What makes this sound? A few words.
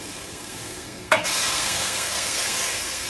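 sizzling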